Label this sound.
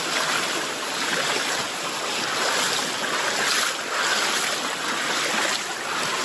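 river rapids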